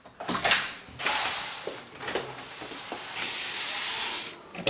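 A door handle and latch clicking as a glass door is opened, followed by a steady hiss for a few seconds.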